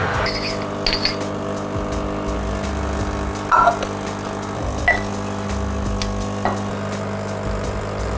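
Espresso machine's pump starting about half a second in and humming steadily as a shot is pulled. Over it come several sharp clinks of glass and metal, the loudest about three and a half seconds in.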